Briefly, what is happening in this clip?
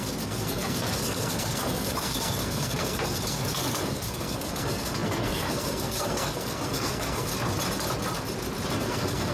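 Rolling noise of a 15-inch-gauge miniature train's passenger cars on the rails, heard from aboard: a steady rumble and rattle with occasional light clicks.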